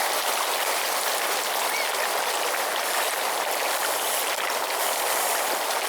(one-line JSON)
{"title": "Ottawa River, Gatineau, QC, Canada - Ottawa River, end of winter", "date": "2016-04-05 10:00:00", "description": "Ottawa River with many ice crystals sloshing about along the shore. Also robins and other birds singing. Zoom H2n with highpass filter post-processing.", "latitude": "45.41", "longitude": "-75.77", "altitude": "56", "timezone": "America/Toronto"}